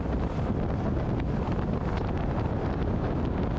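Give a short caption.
Steady, loud wind rushing over the microphone of a 125 cc scooter moving at highway speed.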